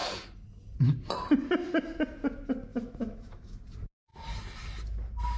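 Aerosol brake cleaner hissing in a short burst at the start and again near the end as it is sprayed onto oily drum brake parts. In between, a run of short pitched squeals, about four a second, is the loudest sound.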